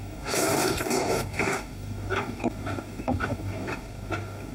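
A person slurping a mouthful of glass noodles for about a second, starting about half a second in, then chewing them with a series of short wet mouth clicks.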